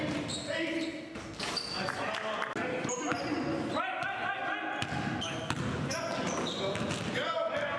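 Basketball game sound in a large gym hall: a ball bouncing on the floor, sneakers squeaking, and players' voices.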